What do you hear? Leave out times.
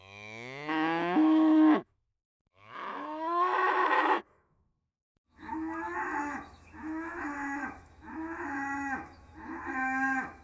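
Cow mooing: two long moos, the first rising in pitch.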